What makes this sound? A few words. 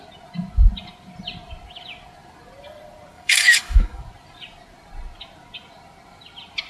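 camera shutter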